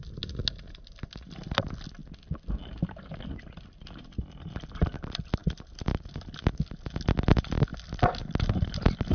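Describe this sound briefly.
Underwater sound picked up through a camera housing: low, uneven rumbling of moving water with many scattered faint clicks.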